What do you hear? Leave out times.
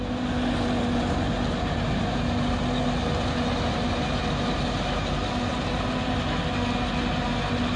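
New Holland 2100 self-propelled forage harvester running under load, chopping corn and blowing silage, a steady machine noise with a constant hum.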